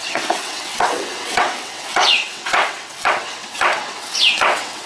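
Large kitchen knife slicing a cucumber into rounds on a wooden cutting board: a regular knock of the blade on the board with each cut, about two a second, with the crisp crunch of the cucumber.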